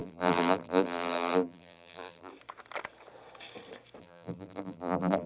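Cordless drill driver running briefly about half a second in, spinning a bolt into the dehumidifier's plastic upper housing, followed by clicks and rubbing of the plastic housing and tool.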